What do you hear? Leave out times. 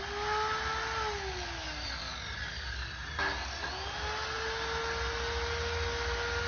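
Hitachi C7SS circular saw running with no load after a rebuild with new bearings and fresh grease: switched on and spinning up.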